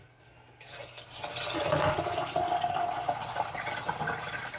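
Water poured from a kettle through a metal canning funnel into a glass mason jar of dry beans. The pour starts about a second in, and the tone of the filling jar rises as it fills.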